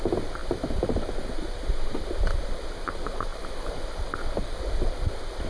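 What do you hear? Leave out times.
Sea kayaks being put in at a grassy creek bank: irregular splashing and scraping of paddles and hulls in shallow water and reeds, over a low rumble.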